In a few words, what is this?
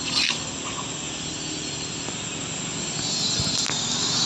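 insects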